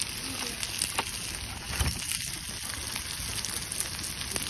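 Food sizzling in cast-iron skillets over a campfire: a steady hiss with scattered small pops and crackles, and a dull knock about two seconds in.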